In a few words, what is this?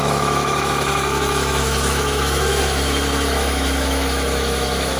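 car engine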